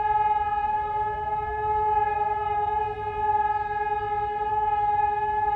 Köln, Maastrichter Str., backyard balcony - sirens testing
sirens testing in Köln, third phase, clear signal
(PCM D50, Primo EM172)